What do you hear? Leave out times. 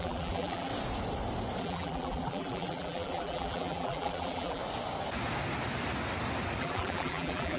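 Steady rumbling roar of a landslide pouring rock and debris down a mountainside.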